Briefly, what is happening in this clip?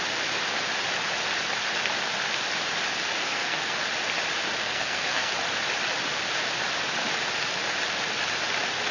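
Several pond fountain jets spraying up and falling back onto the water surface, a steady splashing of water without pauses.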